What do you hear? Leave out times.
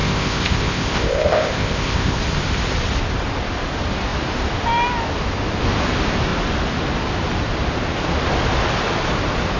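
Steady rush of fast-flowing water, an even noise with no let-up.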